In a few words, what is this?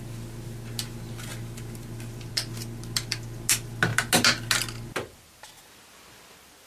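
water tap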